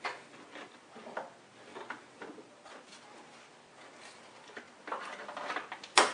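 Hands and hose clamp pliers working the spring clamp on the upper radiator hose: light scattered clicks and rustles, with one sharper metal click near the end.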